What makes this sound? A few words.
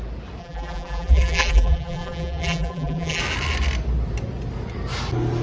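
frying pan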